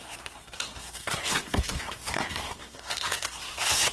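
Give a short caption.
Plastic wrapping on a 2020 Prestige Football trading-card blaster box being torn open and crinkled by hand. A few light handling clicks come first.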